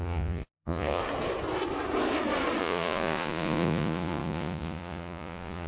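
Powered aircraft flying past overhead, a loud engine sound whose pitch slides steadily down as it goes by. A short cut to silence breaks it just under a second in.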